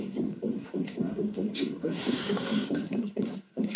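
Wooden spoon stirring noodles in cold broth in a glass bowl: liquid sloshing and dripping, with a few clicks of the utensils against the glass and a hissy splash near the middle. A low pulsing hum runs underneath.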